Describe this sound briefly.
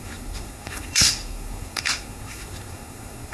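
Sharp clicks from the trigger of a 3D-printed lighter gun as it is pulled to light the lighter.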